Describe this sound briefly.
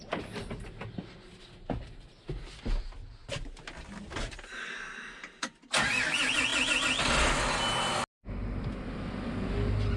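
Cab door latch and clunks as someone climbs into a John Deere tractor cab.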